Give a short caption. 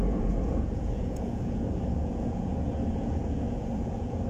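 Solaris Urbino 12 city bus on the move, heard from inside the passenger cabin: a steady engine and road rumble.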